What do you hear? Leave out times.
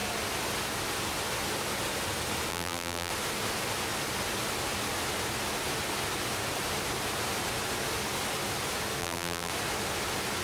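Two-tiered waterfall, its falling water making a loud, steady, even rush.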